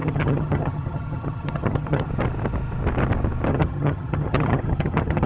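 Motorcycle engine running at road speed, a steady low drone, with wind buffeting the microphone in irregular crackling gusts.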